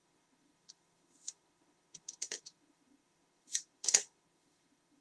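Scissors snipping double-sided tape about three and a half seconds in: two quick sharp cuts, the second the loudest. Before them, a few light clicks and taps as the tape is pressed onto card.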